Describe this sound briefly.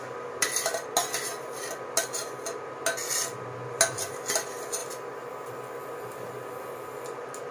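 Steel bowl and spatula knocking and scraping as chicken curry is scraped out onto a layer of rice in a pan.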